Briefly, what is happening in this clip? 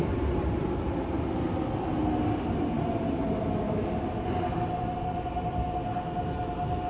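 Yokohama Municipal Subway 3000A-series train with Mitsubishi GTO-VVVF inverter control running, heard from inside the car: a heavy rumble of wheels on rail that slowly eases.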